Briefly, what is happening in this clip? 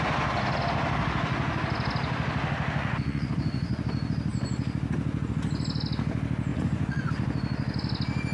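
Small birds chirping on and off, short high calls over a steady low background hum.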